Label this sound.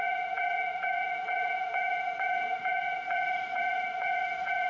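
crossing alarm, train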